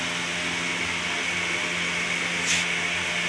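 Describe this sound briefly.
A steady mechanical hum, like a motor or engine running without change.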